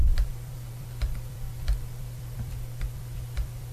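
Pen stylus tapping and scratching on a tablet screen during handwriting: light, irregular clicks about once or twice a second, over a steady low electrical hum, with a brief low rumble at the start.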